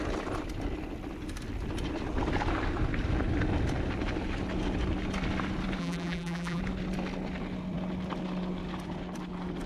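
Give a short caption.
Mountain bike riding down a dirt trail, with wind rushing over the chest-mounted microphone and tyres rumbling over the ground.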